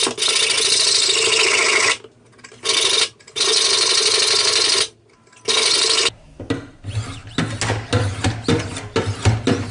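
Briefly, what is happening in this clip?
Knife edge being sharpened on a Wicked Edge Go guided sharpener, its stones rubbed along both sides of a Damascus push dagger blade.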